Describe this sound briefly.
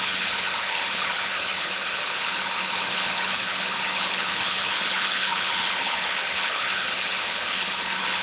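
CNC router spindle running with its cutter milling letters into a polycarbonate sheet: a steady hum with a high hiss.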